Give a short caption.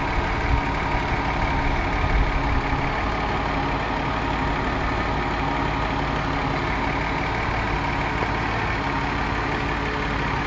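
Ford Scorpio's 2.9-litre 24-valve Cosworth V6, fitted with BOB camshafts, running at a steady idle.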